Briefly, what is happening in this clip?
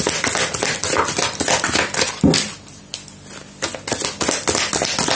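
A tarot deck being shuffled by hand, the card edges flicking and rustling in quick, dense runs.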